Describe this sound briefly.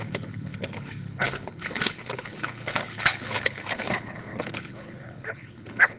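Empty plastic bottles crackling and clattering irregularly as a Belgian Malinois pup tugs on a bite-suit grip and the decoy shuffles about in the grass.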